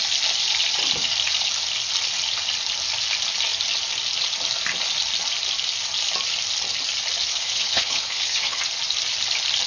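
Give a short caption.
Hot cooking oil sizzling steadily in a wok as pieces of fish fry in it; the sizzle goes on in the oil after the fish has been lifted out, with a few faint pops.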